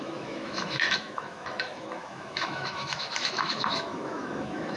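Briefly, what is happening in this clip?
A flat file scraping back and forth inside the splined bore of a Koblenz washing machine's plastic agitator coupling, clearing dirt from the grooves. It comes in several runs of quick strokes, with a few sharp ticks of the file against the hub.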